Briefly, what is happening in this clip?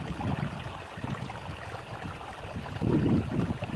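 Open-air ambience: a steady rushing hiss.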